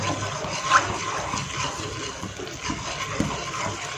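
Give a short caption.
Milk, sugar and ghee simmering in a kadhai on a gas flame while the sugar melts: faint, steady bubbling with scattered small ticks and pops.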